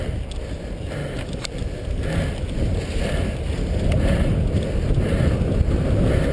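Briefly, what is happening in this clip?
Wind buffeting the microphone of a camera on a moving cyclocross bike, a steady low rumble.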